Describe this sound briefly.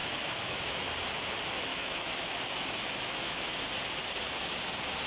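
Steady, even hiss with no clear strikes or tones.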